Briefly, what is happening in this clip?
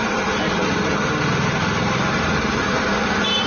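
Busy street noise: traffic running, with voices in the background.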